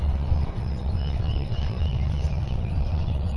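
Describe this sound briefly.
Wind noise on the microphone, a low rumble that rises and falls, with birds chirping faintly in the background in short repeated calls.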